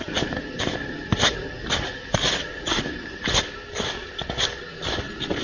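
Footsteps crunching in snow at a steady walking pace, about two steps a second.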